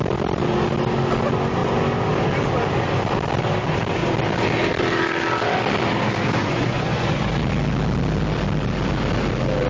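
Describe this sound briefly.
Corvette's LS3 6.2-litre V8 with aftermarket intake and exhaust, heard from inside the cabin.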